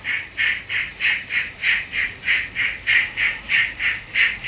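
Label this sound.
model locomotive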